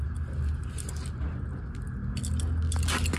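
Soft handling sounds from nitrile-gloved fingers working oil around the rubber gasket of a new spin-on oil filter, with a few sharper clicks near the end, over a steady low hum.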